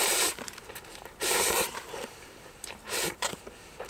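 A person slurping instant ramen noodles off chopsticks: three short, noisy slurps, at the start, about one and a half seconds in, and about three seconds in.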